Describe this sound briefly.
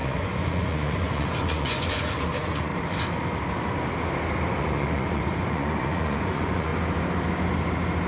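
John Deere 9870 STS combine's six-cylinder diesel engine running steadily.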